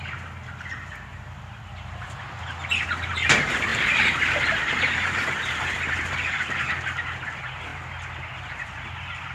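A large flock of 27-day-old broiler chickens calling and flapping, a dense mass of sound that swells about three seconds in with a sharp knock, then dies down gradually. A steady low hum runs underneath.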